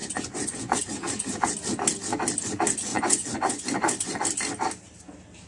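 Stone grinder (nora) rolled and rubbed back and forth on a textured stone grinding slab (shil), grinding spice paste: a rhythmic stone-on-stone grinding, about four strokes a second, stopping about five seconds in.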